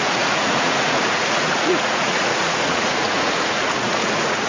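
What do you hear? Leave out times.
Shallow mountain creek rushing steadily over rocks and small riffles.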